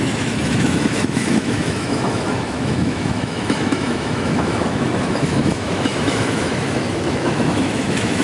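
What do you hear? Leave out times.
Norfolk Southern double-stack intermodal freight train's container well cars rolling past, a steady rumble dotted with frequent clicks of the wheels over the rail joints.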